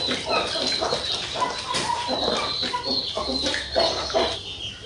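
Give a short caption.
Irregular rubbing and scraping of a hand working an eel against a ceramic bowl.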